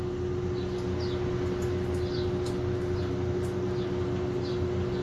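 Steady machine hum with one constant mid-pitched tone, with a small bird chirping repeatedly in the background, short falling chirps about once or twice a second.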